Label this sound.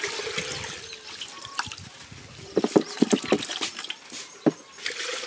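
vegetables on tray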